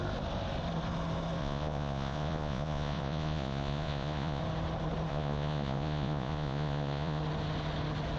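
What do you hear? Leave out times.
Archive Motor AM60's 125cc single-cylinder engine running under way, its note creeping up and stepping to a new pitch a few times as the rider changes speed. Steady wind rush over the camera microphone runs under it.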